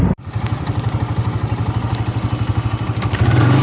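Small motorcycle engine running with a rapid, even putter, heard from the bike itself. It grows louder about three and a half seconds in as the throttle opens. The sound starts just after a sudden cut in the audio.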